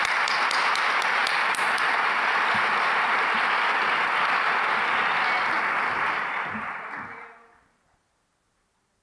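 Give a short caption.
Audience applauding.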